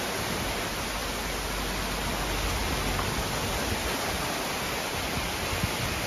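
Torrential rain pouring down with muddy floodwater rushing along a roadside gutter, a steady dense hiss with no letup.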